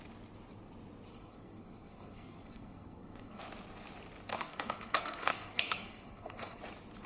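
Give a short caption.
Clear plastic film crinkling and rustling as gloved hands stretch it tight over a bowl and secure it with an elastic band.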